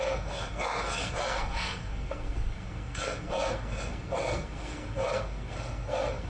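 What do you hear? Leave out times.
A kettlebell lifter's rhythmic breathing under exertion during 32 kg snatches.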